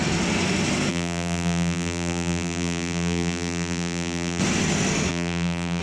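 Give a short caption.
Bus engine heard from inside the GAL WS113 while it drives, with the clickety-clack of its worn engine rods in the running.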